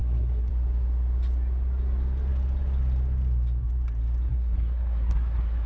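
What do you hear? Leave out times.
Honda B20B non-VTEC four-cylinder with an aftermarket Vibrant muffler, heard from inside the Civic hatchback's cabin, running at low revs with a steady low drone; its pitch shifts a little a few times as the car pulls through a lot.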